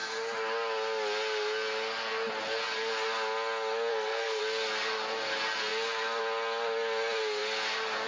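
A small car's engine held at high, nearly steady revs with a slight waver during a stationary burnout, over a constant hiss from the spinning, smoking tyres.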